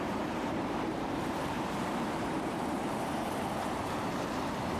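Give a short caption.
Busy city street traffic noise: cars and other vehicles passing steadily on the road.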